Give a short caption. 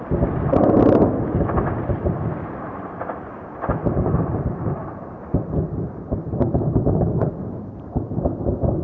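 Heavy gunfire and explosions echoing across a city at a distance.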